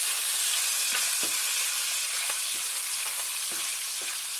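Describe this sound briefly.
Diced bacon sizzling in a frying pan while a wooden spatula stirs it, scraping and clicking against the pan at irregular moments.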